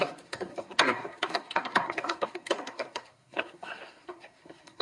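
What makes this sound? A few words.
nuts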